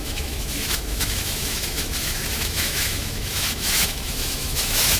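Low steady hiss of olive oil heating in a saucepan on a gas stove, with faint handling clicks. A sudden loud hit about five seconds in as a lump of ground beef drops into the hot oil, starting it sizzling.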